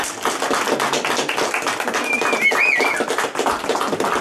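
A small group of people applauding with steady, dense clapping, and a brief high whistle about halfway through.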